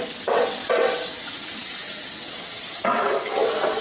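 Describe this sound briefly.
Wooden spatula scraping and knocking against a metal skillet while browned ground meat is drained over the sink.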